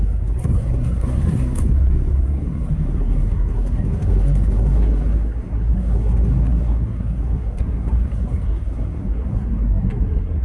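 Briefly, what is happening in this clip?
Car engine and road noise heard from inside the cabin while driving: a steady low hum that shifts in pitch as the car speeds up and slows, with a few light clicks.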